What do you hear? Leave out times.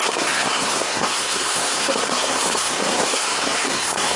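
Hand sanding.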